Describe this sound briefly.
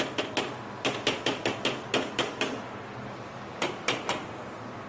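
Cooking utensil knocking against a pan while sambal is stirred and pieces of palm sugar are worked in.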